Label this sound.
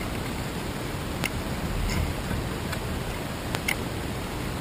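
fishing reel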